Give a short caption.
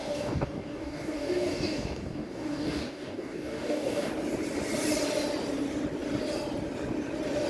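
Double-stack intermodal freight cars rolling past close by: a steady rumble of steel wheels on rail with a continuous droning tone, and a few clanks now and then.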